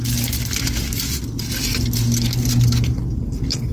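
A person biting into and chewing a burger held in crinkling aluminium foil, with small crackling clicks. A low steady hum runs under it for about the first three seconds, then fades.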